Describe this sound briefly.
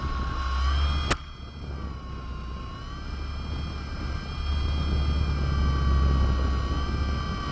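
Electric motor and rotors of a Litehawk Aero RC helicopter heard from its onboard camera: a steady whine that wavers in pitch with the throttle, over a low rumble.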